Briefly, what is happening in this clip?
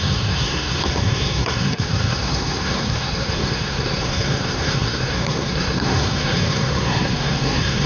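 Steady high-pitched drone of insects in the forest, crickets or cicadas, running without a break. A few sharp clicks sound over it.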